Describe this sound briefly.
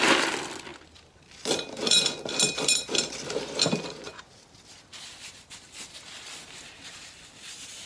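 Pebbles dropped by the handful into a glass vase, clattering against the glass and each other in about five bursts of sharp clinks.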